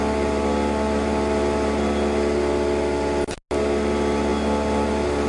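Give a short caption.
Cessna 172's piston engine and propeller heard from inside the cockpit: a loud, steady drone in cruise flight.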